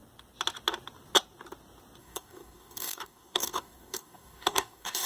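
Scattered sharp metallic clicks and taps, often in pairs at uneven spacing, from hand tools and bolts as the ignition coil's two mounting bolts are fitted and tightened.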